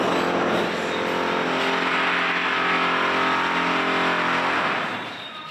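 A loud motor vehicle engine passing by. It swells to its loudest about two and a half seconds in, then fades away by about five seconds.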